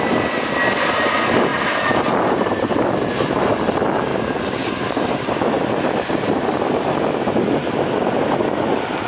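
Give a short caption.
Jet engines of a Batik Air Airbus A320 landing: a steady, loud rushing noise as it passes low on final approach and rolls out on the runway.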